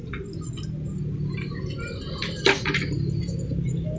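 Indoor market ambience: a steady low hum with scattered faint clicks, and one sharper click or knock about two-thirds of the way through.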